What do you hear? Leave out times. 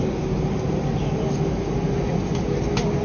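Steady cabin noise of an Airbus A320 taxiing on the ground, engines running with a constant hum and a steady tone.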